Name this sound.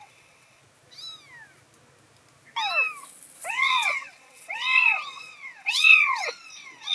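kitten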